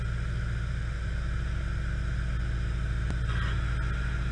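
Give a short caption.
Off-road trial vehicle's engine idling steadily.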